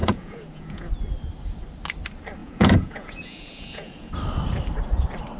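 Several sharp knocks and clicks, the loudest about two and a half seconds in, followed by brief high chirping and then a low rumbling noise.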